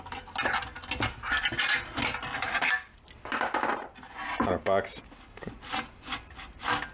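Lawn mower's sheet-metal recoil starter housing being handled and turned over on a workbench: irregular clinks, taps and scraping of metal and plastic parts.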